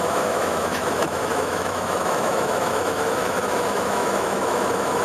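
EMD GP38-2 diesel locomotive's two-stroke V16 diesel engine running steadily while the locomotive stands still, a loud, even, unbroken noise.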